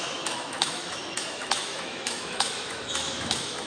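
Table tennis ball struck back and forth in a rally, sharp clicks of ball on bat and table coming about three times a second.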